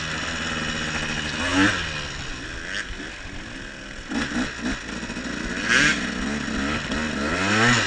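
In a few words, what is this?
motorcycle engine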